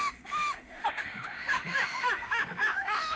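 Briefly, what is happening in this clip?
High-pitched, rhythmic laughter.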